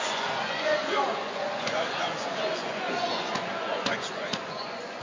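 A basketball bounced a few times on a hardwood gym floor, short thuds the last two about half a second apart, over the chatter of a crowd in the stands.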